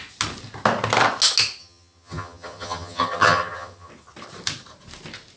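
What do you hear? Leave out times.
A small dog's paws on a floor mat and a plastic toy knocking into a plastic bowl as the dog drops it in: scattered knocks and rustles.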